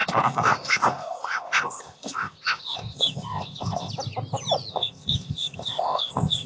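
Domestic ducks quacking in a few loud calls. From about two and a half seconds in, ducklings take over with rapid, high, repeated peeps.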